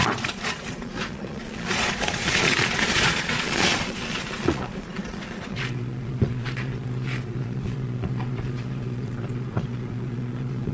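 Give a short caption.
Kitchen food prep: a sharp knock.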